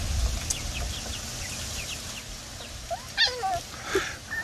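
Young chicks peeping faintly at a chain-link fence, with one short whine from a puppy trying to get into their pen about three seconds in.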